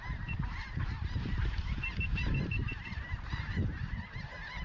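A large flock of snow geese calling overhead, a continuous dense chorus of high, yelping honks, with wind gusting on the microphone underneath.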